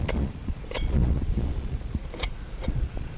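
Steel tuck pointer clicking and scraping against concrete block and fresh mortar while mortar is flicked out of a weep spout: about six short, sharp clicks at uneven intervals.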